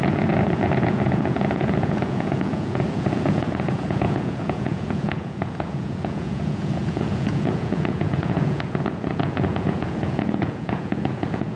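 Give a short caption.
Aerial fireworks shells bursting in a dense, continuous barrage of bangs and crackling.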